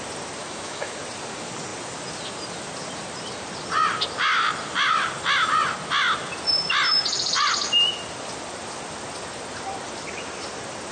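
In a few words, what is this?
geese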